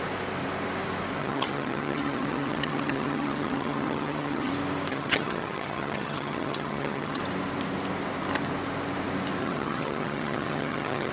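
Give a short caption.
Steady hum and hiss of an electric fan or air conditioner running. A few short, sharp clicks and smacks are scattered through it, from people eating rice and prawns by hand off plates.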